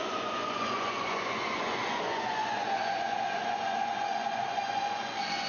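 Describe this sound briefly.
New York City Subway R160B train with Siemens propulsion pulling in and braking to a stop, over the rumble of wheels on rail. Its motors' whine falls steadily in pitch as it slows.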